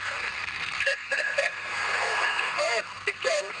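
CB radio speaker putting out a steady band of static with a weak, garbled voice from a distant long-distance station coming through underneath.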